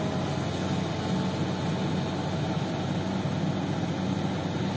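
Diesel engine of a Hitachi excavator running steadily as it works its bucket over a dump truck: an even, low engine sound with no knocks or bangs.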